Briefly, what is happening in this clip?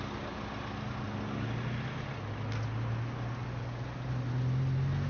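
Road traffic on a street: motor vehicles driving past, their engines rising and falling as they pass.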